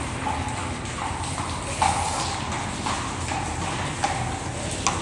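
Horse's hooves clopping on a wet concrete floor as it is led at a walk, each step a short clop with a brief ring, at an uneven walking pace of about two steps a second.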